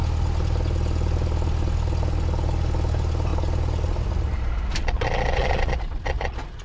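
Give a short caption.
Cessna 172's piston engine running at low taxi power with a steady low drone.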